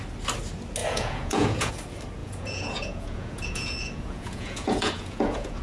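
Handling noise from a washing machine's wiring harness and multimeter test leads: a few light clicks and knocks of plastic connectors and probes, the sharpest about one and a half seconds in and two more near the end.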